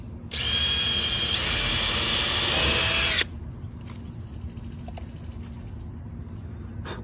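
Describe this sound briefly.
Cordless drill driving a screw into a plywood coop hatch.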